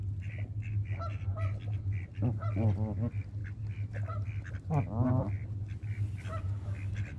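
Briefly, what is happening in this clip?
Canada geese calling throughout: a steady run of short honks, with a few longer, louder honks, over a steady low hum and a couple of low thumps.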